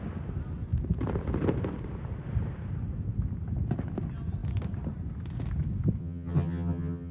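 Fireworks going off: a steady low rumble of booms with sharp cracks and pops every second or so.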